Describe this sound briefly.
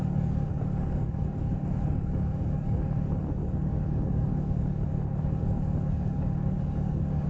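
Vehicle engine running steadily at an even speed with road noise, its low hum and a faint higher tone holding level throughout.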